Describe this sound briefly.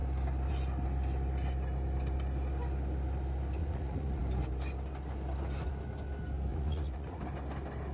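Komatsu D31P crawler bulldozer's diesel engine running steadily under load, with scattered metallic clanks and squeaks.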